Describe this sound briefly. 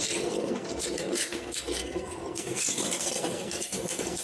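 Metal Beyblade spinning tops whirring as they spin on a plastic chair seat, with frequent sharp clicks and clacks as they knock against each other and the seat.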